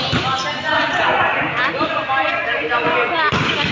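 Sharp smacks of a ball being hit and bouncing on a concrete court, two at the start and two more near the end, under the steady shouting and chatter of players and onlookers.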